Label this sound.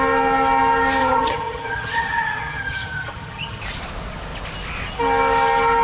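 horn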